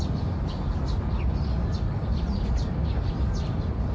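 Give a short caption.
Outdoor ambience.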